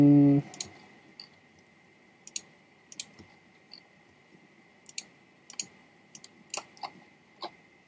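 Irregular computer mouse clicks, about fifteen sharp single clicks spread unevenly over the stretch, as stray anti-aliased pixels are removed by hand in Photoshop. A short steady hum at the very start is the loudest sound, and a faint constant high whine runs underneath.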